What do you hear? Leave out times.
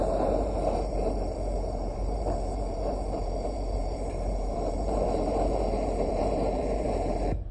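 Hand-held gas torch burning with a steady roar, its flame aimed into a home-made used-oil burner pot to light the oil.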